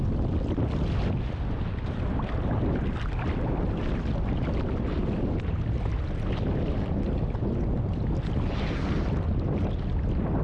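Choppy sea water sloshing and splashing around a camera at the waterline as a swimmer strokes through the waves, with a steady low rumble of wind and water on the microphone. There is a brighter splash about eight seconds in.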